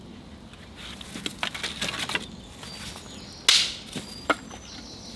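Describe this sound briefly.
Dry wooden sticks snapping with sharp, separate cracks.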